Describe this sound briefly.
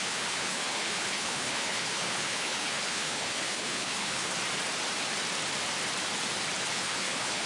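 Water cascading down the steps of an artificial waterfall.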